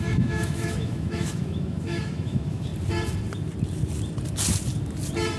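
Short horn toots, about five spread across the few seconds, each a brief flat-pitched tone, over a steady low rumble. A brief rustle comes a little past halfway.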